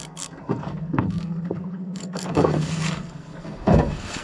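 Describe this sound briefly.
Choppy water slapping and splashing against a small boat's hull in irregular hits, over a steady low hum.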